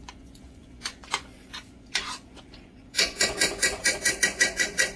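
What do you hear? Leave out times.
A metal spoon clinks against the sides of an enamelled cast-iron pot as thick rice and beans are stirred.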